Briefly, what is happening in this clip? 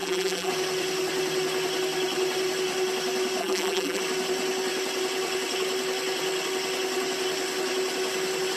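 Electric motor of a line-boring rig running at one steady speed with a constant whine, turning a boring bar that cuts the welded-up cast iron bearing bore of a windmill head.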